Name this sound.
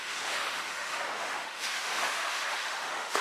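lake waves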